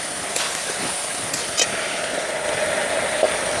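Shallots, capsicum and green chillies sizzling in sauce in a wok, with a few clicks and scrapes of a metal spatula against the pan.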